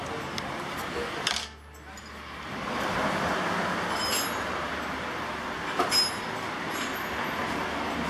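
Two light metal clinks, a couple of seconds apart, as motorcycle fork parts are handled in a parts-washer tub, over a steady noise.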